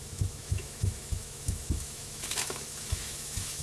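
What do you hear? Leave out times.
Crumbled sausage frying with a light sizzle in a nonstick skillet while a silicone spatula scrapes and taps against the pan.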